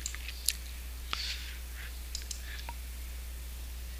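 Near-quiet room tone: a low steady electrical hum with a few faint, scattered clicks.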